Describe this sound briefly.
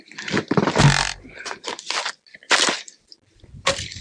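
Dry dead branches being snapped and broken by hand: a series of separate sharp cracks and crunches with short pauses between.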